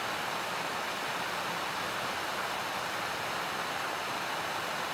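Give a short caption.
Hand-held MAPP gas torch burning with a steady, loud rushing hiss of the flame as it heats a nail red-hot.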